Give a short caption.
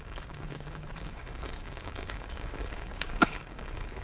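Two short cries from a nearby animal.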